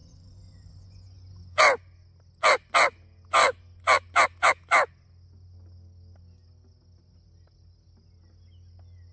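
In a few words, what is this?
turkey call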